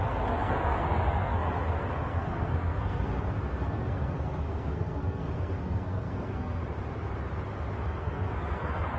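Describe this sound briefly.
Outdoor road traffic ambience: a steady low rumble.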